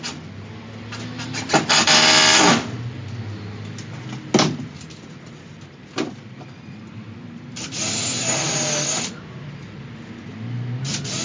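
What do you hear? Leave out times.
Cordless drill-driver running in about five short bursts, some with quick trigger taps, as screws are driven or holes drilled into the caravan's timber wall framing; light knocks and clicks of handling between bursts.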